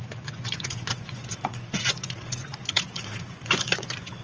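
Scattered small sharp clicks and cracks of land-crab shells being cracked and handled while they are eaten, over a steady low hum.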